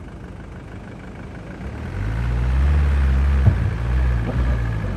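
A motor vehicle's engine running with a steady low hum that grows louder about two seconds in.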